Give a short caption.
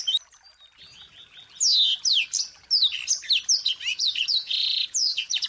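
A small songbird singing in three long bouts of rapid, sharply falling high notes and trills.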